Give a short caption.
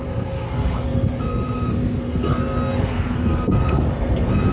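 A heavy vehicle's engine running steadily.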